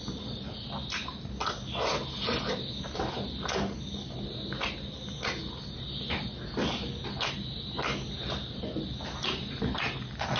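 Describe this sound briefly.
Close-up eating sounds: wet mouth smacks and chewing of fish curry and rice.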